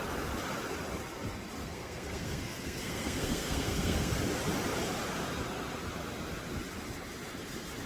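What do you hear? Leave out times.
Sea waves washing and breaking in a steady, swelling rush, with wind rumbling on the microphone.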